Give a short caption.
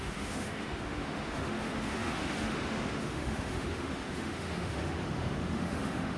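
Steady ambient background noise, an even low rumble and hiss with no distinct events standing out.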